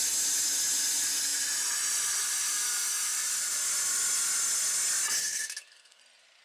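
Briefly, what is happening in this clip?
A few light clicks and taps.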